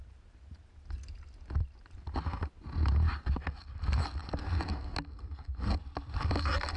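Heavy vinyl fish bag on a jet ski rustling and crinkling as it is closed over a kingfish, with a few sharp knocks, over a steady low rumble.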